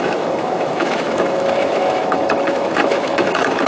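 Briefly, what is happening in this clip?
A long-handled scrub brush scraping and knocking against the inside walls of a plastic IBC tote in irregular strokes.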